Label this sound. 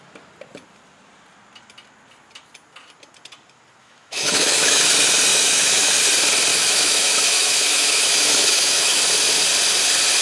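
power drill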